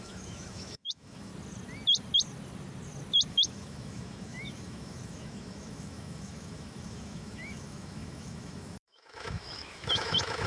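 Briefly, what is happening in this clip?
Rain quail calling.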